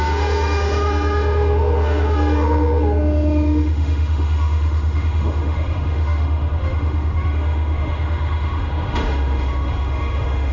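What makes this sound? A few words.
locomotive horn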